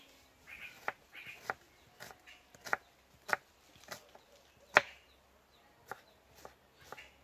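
Kitchen knife chopping onion on a cutting board: a run of sharp, irregular strikes about two a second, the loudest about four and a half seconds in.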